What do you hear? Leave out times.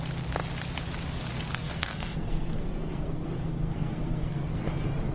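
Falling snow ticking steadily on dry leaves and branches.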